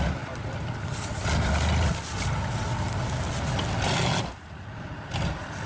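Lifted full-size SUV on big mud tyres, engine revving hard in about four surges as its tyres spin and dig into the dirt. It is straining against a tow strap to pull a stuck vehicle free.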